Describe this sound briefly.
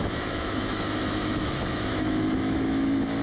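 Motorcycle engine running hard at high revs with heavy wind rush, heard from a camera mounted on the moving bike.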